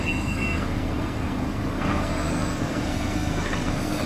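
Diesel engine of earthmoving equipment running steadily, a low even drone.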